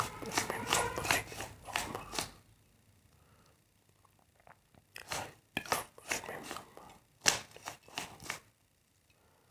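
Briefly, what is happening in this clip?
Plastic 3x3 Rubik's cube having its layers turned by hand: quick runs of clicking and clacking turns in bursts, with short pauses between them.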